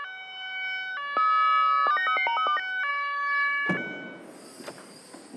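Ambulance two-tone siren stepping between high and low notes, with a quicker run of changing notes in the middle. About three and a half seconds in it gives way to a sudden rush of noise.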